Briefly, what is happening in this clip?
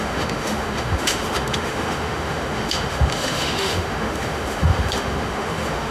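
Close eating sounds of biryani being eaten by hand: soft chewing and wet mouth noises with scattered small clicks, over a steady hiss.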